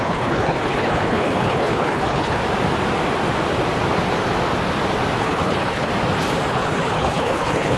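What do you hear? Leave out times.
Niagara Falls' water pouring over the brink: a steady, dense rush of noise with no breaks.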